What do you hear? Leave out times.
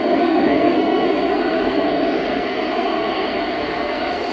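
Boeing 737-200's Pratt & Whitney JT8D jet engines running at taxi power.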